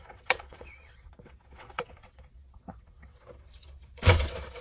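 Sipping an iced drink through a straw from a plastic cup, with small clicks of ice shifting in the cup. There is a louder handling thump about four seconds in.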